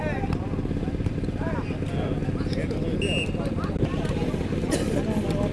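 Scattered spectator voices at an outdoor volleyball match over a steady low mechanical hum, with a brief high whistle-like tone about halfway through and a short sharp burst of noise near the end.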